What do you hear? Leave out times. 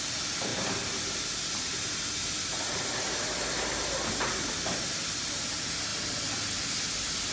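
Steady hiss of machinery in a workshop running an automatic screen-printing machine, with a few sharp knocks as table tennis table tops are laid down and lifted.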